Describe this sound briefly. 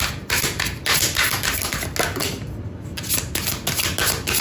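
A deck of tarot cards being shuffled by hand: rapid, crisp clicking and flicking of cards against each other.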